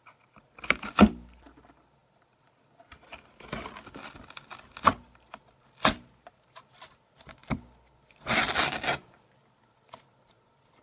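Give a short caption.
A cat biting into corrugated cardboard and ripping pieces off with its teeth.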